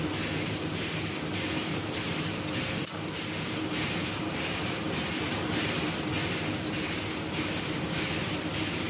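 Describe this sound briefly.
Automatic tableware packing machine running.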